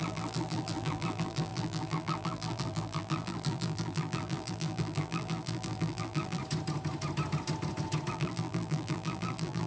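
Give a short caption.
CNY portable computerized embroidery machine with its cover off, stitching a dense fill design: a fast, even clatter of needle strokes over a steady motor hum. It runs smoothly after repair of uneven stitching.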